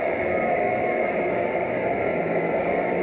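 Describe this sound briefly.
Steady whine of small electric motors in antweight combat robots, including a spinning weapon running at speed.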